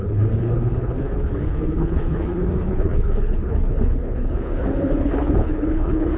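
Metro train running through the tunnel, heard from inside the passenger car: a loud, steady rumble, with a motor whine that slowly rises in pitch over the last few seconds.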